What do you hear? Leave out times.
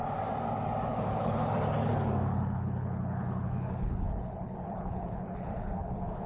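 Motor vehicles passing on the road.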